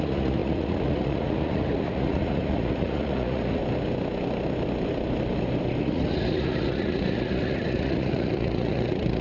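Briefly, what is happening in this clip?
Racing kart's engine running hard, its pitch rising and falling with throttle through the corners, over steady loud rushing noise.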